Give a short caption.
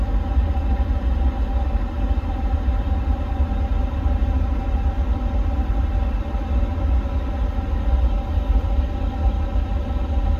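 Steady airliner cockpit background noise: a constant low rumble with an even multi-tone hum of ventilation and equipment-cooling fans, unchanging throughout.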